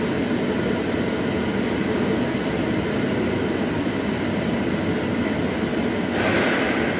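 Steady background hum and rumble of workshop machinery or ventilation, with a short hiss about six seconds in.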